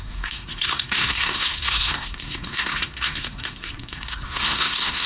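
Parchment paper crinkling and rustling as hands press and smooth it around a rolled sponge cake, growing louder near the end.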